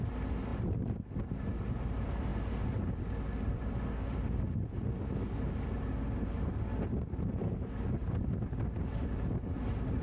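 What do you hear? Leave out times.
Wind buffeting the microphone on the deck of a moving passenger ferry, in uneven gusts, with the ship's engine running steadily as a low hum underneath.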